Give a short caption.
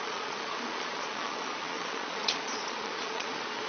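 Light clicks and taps of a plastic stick and a drinking straw against a plastic tray while a candy paste is stirred, scattered and irregular, over a steady hiss of background noise.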